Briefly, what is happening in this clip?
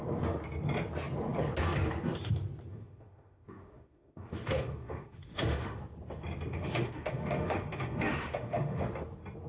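Pec-deck arms of a home multi-gym worked through repeated reps: the machine's cable and pulleys rattle and clank with each stroke. There are a few sharp knocks along the way.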